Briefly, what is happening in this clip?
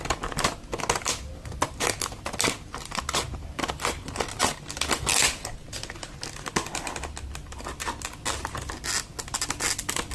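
Stiff clear plastic blister pack on a cardboard toy card being handled and flexed, crinkling with scattered sharp clicks and crackles.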